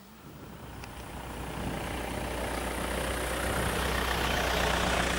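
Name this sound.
vehicle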